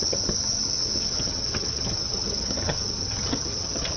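Steady high-pitched shrill of insects, the loudest sound, over the low rumble of a Jeep Wrangler's engine as it crawls over rocks, with scattered sharp clicks of stones crunching under the tyres.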